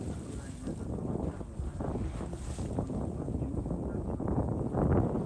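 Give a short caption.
Wind buffeting the microphone on a boat at sea, over the wash of waves against the hull.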